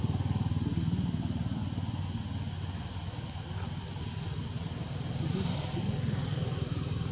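A small engine running steadily with a low, even pulsing.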